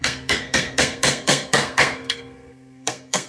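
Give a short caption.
Hammer striking a screwdriver against the tab washer of a motorcycle sprocket nut, bending the tab over.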